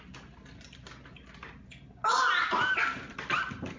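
A few faint clicks, then, about two seconds in, a child's loud, high-pitched shriek of disgust that lasts over a second, a reaction to a foul-tasting jelly bean.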